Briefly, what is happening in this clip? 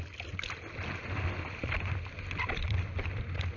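Seawater splashing and sloshing over the nose of a surfboard and its board-mounted GoPro as a surfer paddles prone through whitewater, with a steady low rumble of water buffeting the camera housing.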